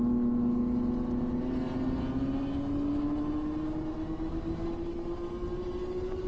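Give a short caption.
Race car engine at hard throttle on track.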